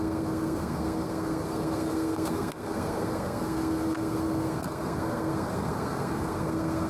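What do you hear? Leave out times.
Twin-engine jet airliner on final approach passing low overhead.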